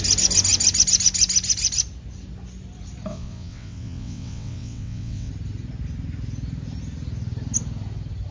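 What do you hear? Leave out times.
Caged sunbird singing in full voice.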